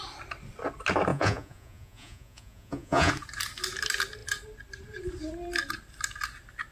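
Die-cast toy cars clicking and knocking against a plastic carrying case as they are handled, a scattered series of light clicks.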